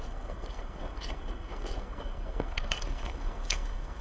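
Close-miked chewing of stewed pork knuckle, with irregular wet mouth clicks and crackles, while the meat and skin are pulled apart by gloved hands.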